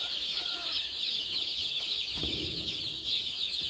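A brooder full of baby chicks peeping, a dense, continuous chorus of high chirps. A brief low bump comes about two and a half seconds in.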